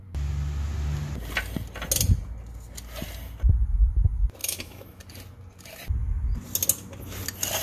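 Small metal parts and hand tools clicking and clinking during distributor work, with several dull low thuds of handling.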